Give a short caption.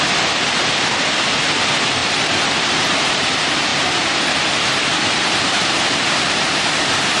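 Burney Falls waterfall pouring into its plunge pool: a steady, even rush of falling water.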